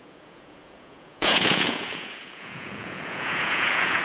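A single shot from a 7mm WSM hunting rifle about one and a half seconds in: a sharp crack followed by a long rolling echo that fades, then swells again over the next two seconds.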